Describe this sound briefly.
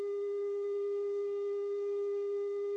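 Steady 420 Hz test tone, the bars-and-tone signal a TV station broadcasts after sign-off: a single unbroken pitch held at constant level, with faint overtones.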